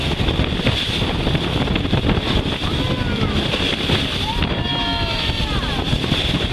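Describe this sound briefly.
Wind buffeting the microphone and water rushing and breaking along the hull of a sailboat heeled over under sail.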